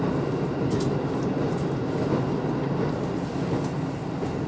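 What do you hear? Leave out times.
Inside a KiHa 54 diesel railcar under way: the diesel engine drones under power.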